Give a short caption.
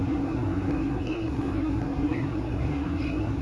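Steady ventilation hum inside a CT251 metro car standing at a platform with its doors open: air-conditioning fan noise with one constant low tone.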